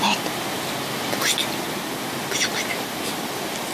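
Three short, breathy puffs about a second apart over a steady background hiss.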